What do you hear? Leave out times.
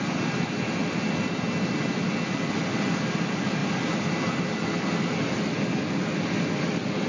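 Helicopter engine and rotor noise heard from inside the cabin in flight: a loud, steady drone with a faint thin whine above it.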